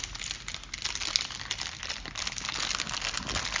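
Foil blind-bag pouch of a Funko Mystery Mini crinkling and crackling in a child's hands as he works at it to tear it open.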